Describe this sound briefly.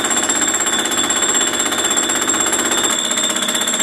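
Milling machine fly cutter taking a facing pass across a metal plate: the single tool bit's interrupted cut makes a fast, steady rattle, over a steady high-pitched whine.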